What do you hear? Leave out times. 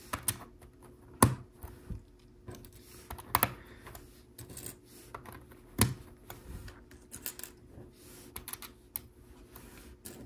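Small plastic LEGO pieces clicking, clattering and being snapped together by hand, in irregular bursts of light ticks with a few louder snaps.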